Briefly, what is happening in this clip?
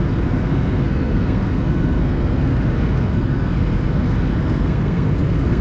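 Boeing 737-800 cabin on final approach: a steady low rumble of engines and airflow with faint steady whining tones.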